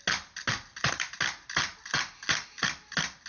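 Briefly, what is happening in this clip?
A screwdriver jabbed again and again into a small cardboard toy box.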